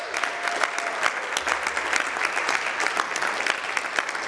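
An audience clapping in applause, with one held whoop in the first second, dying away near the end.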